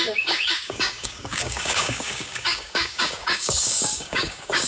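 A horse's hooves clopping irregularly on a stone-paved path as it is led at a walk, with one sharper knock about two seconds in.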